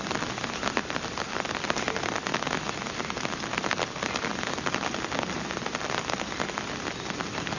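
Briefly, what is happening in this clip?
Steady rain falling and pattering on a surface, with many individual drops ticking close by.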